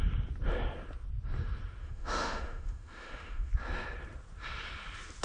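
A man breathing hard and rhythmically, a little under one breath a second, while climbing a steep hillside on foot, over a low rumble on the microphone.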